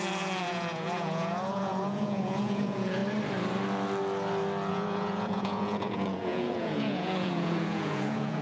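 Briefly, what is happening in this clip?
Several autocross race cars' engines revving hard as a pack races by, the pitches rising and falling and crossing as the cars accelerate, shift gear and lift for corners.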